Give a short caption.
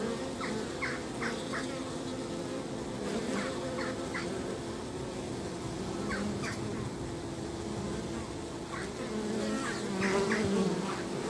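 Honeybees buzzing at the entrance of a hive, a steady hum of many wings as bees fly in and out.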